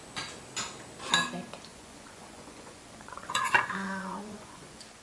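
Cutlery and ceramic dishes clinking at a dinner table: a few sharp, ringing clinks, the loudest about a second in and about three and a half seconds in.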